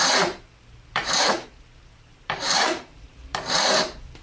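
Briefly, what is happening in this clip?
Hand file rasping across the bare end of a black-painted metal hand-plane part held in a vise: about nine long, even strokes.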